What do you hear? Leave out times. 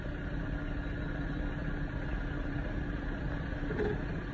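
Small front-loader tractor's engine idling steadily while the tractor stands still.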